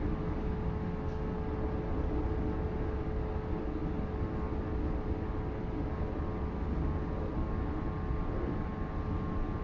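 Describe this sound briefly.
JR 107 series electric train in motion, heard from inside the car: a steady whine of several tones from the resistance-controlled DC traction motors and gears over a continuous rumble of wheels on rail, cruising at an even speed between stations.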